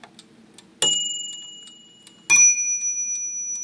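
Hampton crystal regulator mantel clock with a Franz Hermle movement striking its two bells in turn over a faint tick: a higher bell struck about a second in and left to ring out, then a lower bell struck about a second and a half later, ringing on and slowly fading.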